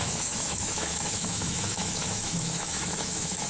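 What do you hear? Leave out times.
Hot oil sizzling steadily in an iron kadai as a puri deep-fries.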